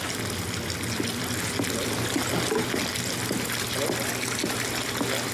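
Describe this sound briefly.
Water trickling into a wooden sensory-deprivation tank.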